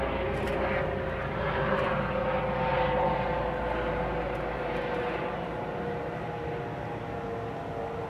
Soundscapes > Urban
Splott - Helicopter Flyby - Cameron Street
fieldrecording, wales, splott